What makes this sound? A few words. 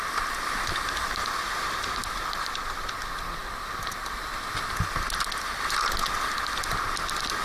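river rapids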